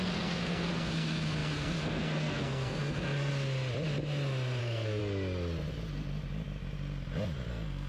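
Sport motorcycle engine heard from the rider's seat, its pitch falling steadily over about six seconds as the bike slows down. It then settles into a lower, steadier note, with a short blip of the throttle near the end.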